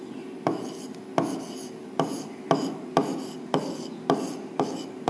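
Stylus writing on the glass face of an interactive smart board, a word written stroke by stroke: about nine sharp taps, each trailing into a short scrape, roughly two a second.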